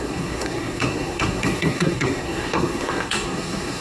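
A spoon knocking against small kitchen containers: a run of light, irregular clicks and taps over about two seconds.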